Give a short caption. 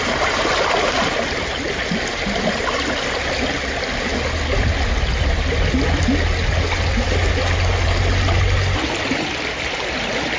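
Shallow river water flowing.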